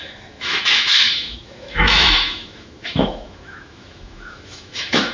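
Heavy camelback suspension parts being handled and set into place on the spring assembly: a series of separate clunks and short scrapes, the loudest about two seconds in.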